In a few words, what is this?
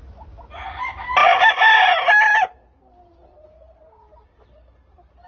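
chicken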